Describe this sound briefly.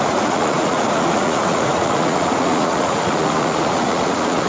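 Mountain stream rushing steadily over rocks, an even, unbroken water noise.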